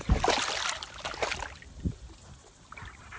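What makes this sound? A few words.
water splashing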